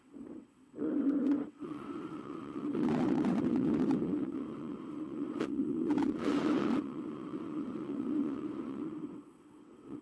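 Wind rushing over a camera microphone mounted on a hang glider in flight, buffeting in irregular gusts. It picks up about half a second in, surges loudest twice, around three and again around five and a half seconds in, and drops back near the end.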